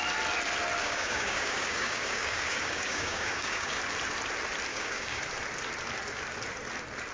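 Crowd applauding, a dense patter of many hands clapping with a few cheers near the start, slowly fading away.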